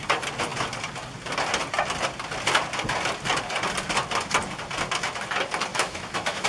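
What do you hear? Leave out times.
Rain falling on a tin roof: a dense, steady patter of drops striking the metal.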